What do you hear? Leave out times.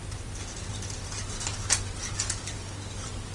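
Light clicks and taps of thin laser-cut wooden puzzle pieces being handled and slotted together.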